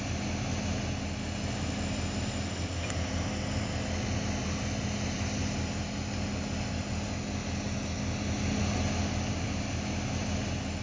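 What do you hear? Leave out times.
Steady hum and hiss of a TIG welding arc at 175 amps from a Miller Dynasty 280, held on a walking-the-cup root pass.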